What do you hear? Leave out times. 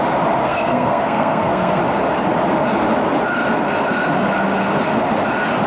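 Düsseldorf Stadtbahn light-rail car running, heard from inside the car: a steady loud rumble of wheels on the track.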